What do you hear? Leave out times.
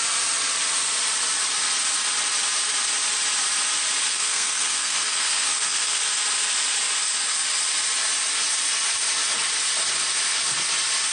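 Steam locomotive hissing steam in a loud, steady stream.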